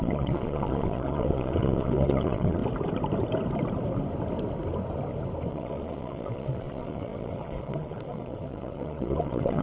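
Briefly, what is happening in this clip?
Underwater sound picked up by a diver's camera.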